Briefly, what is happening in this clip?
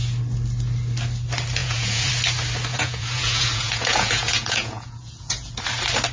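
Foil-wrapped trading-card packs crinkling and rustling as a stack of them is handled and set down on a table, with a few sharp taps among the rustles. A steady low hum runs underneath.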